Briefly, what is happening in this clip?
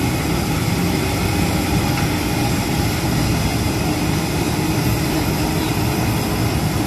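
Steady jet engine whine and rumble of aircraft on an airport apron. Several steady tones sit over the rumble.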